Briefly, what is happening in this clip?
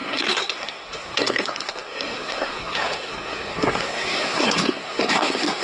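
A hiker's footsteps on a mountain trail.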